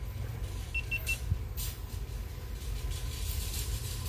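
Low steady rumble of a distant approaching BNSF diesel freight train. About a second in come three quick high beeps.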